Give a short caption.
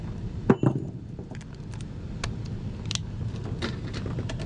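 Air handler's indoor blower running with a steady low hum, over small clicks and handling noises, and four short whirring bursts from a small motor or tool spread through.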